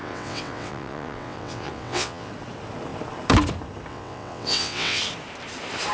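Steady low rumble of idling vehicles, with a few light clicks and one sharp, loud thump a little under three and a half seconds in.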